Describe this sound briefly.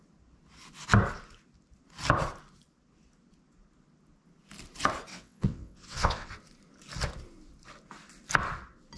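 Chef's knife chopping on a wooden cutting board.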